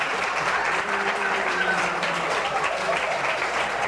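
A small studio audience applauding, with steady clapping throughout.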